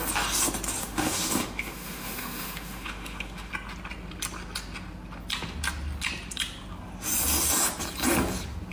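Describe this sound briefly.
Close-up eating sounds of wide lapi starch noodles in sauce.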